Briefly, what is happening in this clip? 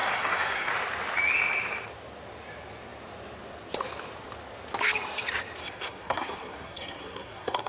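Tennis rallies.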